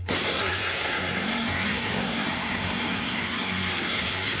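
Cordless drill running steadily as it drives a long screw at an angle through a timber rafter into the top wall board; the motor starts just after the beginning and runs without a break.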